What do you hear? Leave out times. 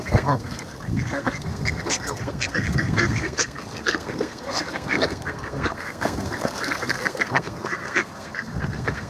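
A mixed flock of mallards and Canada geese calling, quacks and honks, among many short sharp clicks throughout.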